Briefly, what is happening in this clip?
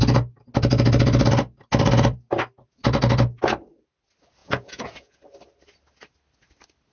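Bevel gears in the open gearbox of a hand breast drill spun by hand.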